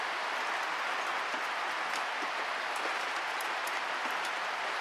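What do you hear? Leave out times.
Steady hiss like falling rain, with a few light clicks and scrapes from a knife shaving curls off a sycamore stick.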